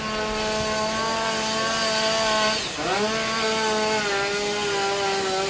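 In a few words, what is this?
chainsaw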